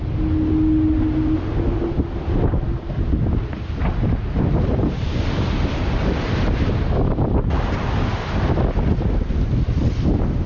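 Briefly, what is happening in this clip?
Wind buffeting the microphone and sea water rushing and splashing past the hull of an offshore racing trimaran under way in rough seas.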